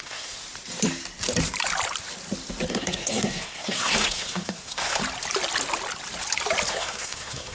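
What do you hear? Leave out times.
Scattered knocks, clicks and rustles of fishing gear and a mesh landing net being handled on an inflatable pontoon boat.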